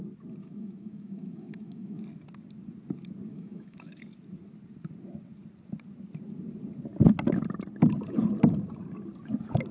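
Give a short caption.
Muffled underwater rumble picked up by an iPhone sealed in a waterproof case.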